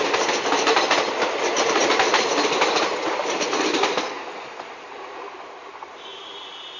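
Indian Railways passenger coaches rolling past close by at speed, their wheels clattering rhythmically over the rail joints. About four seconds in the last coach goes by and the sound drops sharply to a fading rumble as the train recedes.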